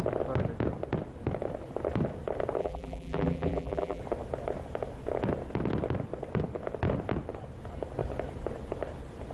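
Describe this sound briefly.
Large aerial fireworks display.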